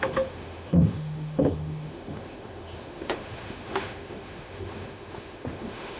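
An acoustic guitar being set down: a sharp knock about half a second in, with a low string note ringing on for about a second after it, then a softer knock. A faint, steady, high insect chirring runs underneath.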